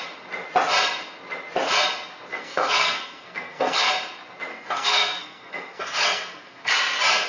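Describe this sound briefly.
10 HP Schleicher Schumm slide-valve gas engine running at speed on illuminating gas, a hydrogen-and-propane mix, its firing strokes coming as sharp, regular beats, some louder than others.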